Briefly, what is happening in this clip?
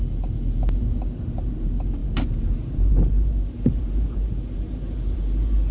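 Steady low rumble of a car driving on a wet motorway, heard from inside the cabin: engine and tyre noise. A few brief sharp clicks stand out over it.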